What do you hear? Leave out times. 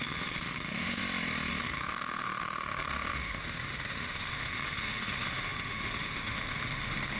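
Dirt bike engine running while riding a trail, with wind noise.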